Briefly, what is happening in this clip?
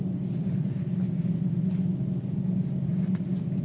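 Steady low hum of room noise, with a few faint clicks.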